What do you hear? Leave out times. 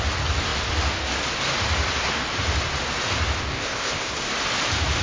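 Large sheets of white paper rustling and crinkling steadily as a person moves inside them, with irregular soft low thumps.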